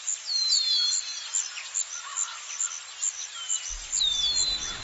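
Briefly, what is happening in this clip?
Dawn woodland ambience.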